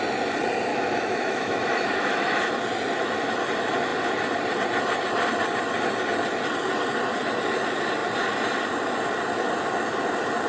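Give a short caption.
Gas blowtorch burning with a steady hiss.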